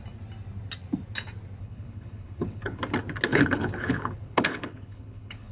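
Metal hand tools and parts being handled in a car's engine bay: two sharp clicks about a second in, then about two seconds of clinking and rattling, over a faint steady low hum.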